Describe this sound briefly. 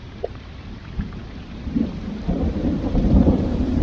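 Rain falling on a river during a thunderstorm.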